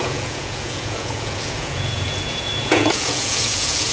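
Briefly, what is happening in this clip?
Cauliflower and potato pieces sizzling steadily as they fry in oil in a metal pot.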